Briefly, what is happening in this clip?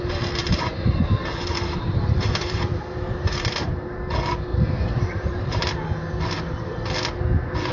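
Stick (shielded metal arc) welding on steel square tubing: the arc crackles and pops irregularly over a faint steady hum.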